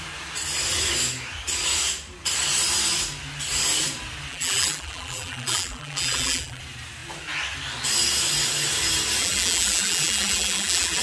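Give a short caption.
Handheld power tool running in repeated bursts, starting and stopping many times.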